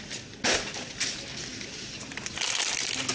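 A sharp knock about three-quarters of half a second in, a lighter one soon after, then about a second of crackling and rattling near the end.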